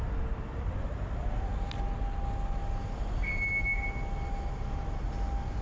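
City street ambience: a low rumble with a steady tone that slides up in pitch a little over a second in and then holds, a sharp click about two seconds in, and a brief high whistle-like tone a little past halfway.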